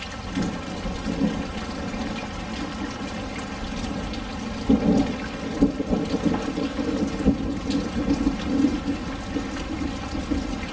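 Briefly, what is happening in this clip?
Steady rain falling during a thunderstorm.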